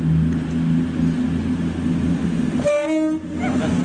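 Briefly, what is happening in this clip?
Class 221 Voyager diesel multiple unit running in alongside the platform, its underfloor diesel engines humming.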